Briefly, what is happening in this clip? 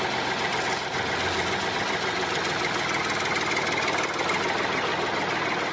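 A motor running steadily without a break, fading out in the last moment.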